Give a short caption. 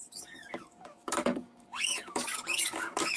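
Irregular knocks, scrapes and short squeaks as a metal TV wall-mount bracket is handled and held against a wall.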